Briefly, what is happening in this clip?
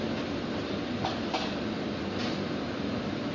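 Steady drone of a commercial kitchen's ventilation and equipment, with a few light clinks of utensils or dishes scattered through.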